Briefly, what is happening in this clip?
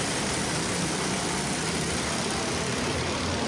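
Small race cars' engines buzzing continuously as a pack laps the track, the drone steady throughout with its pitch shifting as the cars pass and throttle through the turns.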